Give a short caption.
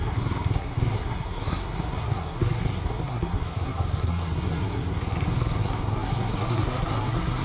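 The single-cylinder engine of a 2018 Husqvarna Svartpilen 401 runs steadily under way.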